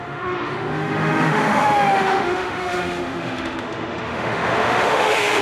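Supercar engines accelerating, the engine note rising and falling. The sound swells about one and a half seconds in and again near the end.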